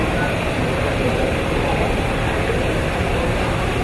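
Steady rushing noise of flowing water in a polar bear's pool, with a faint murmur of voices under it.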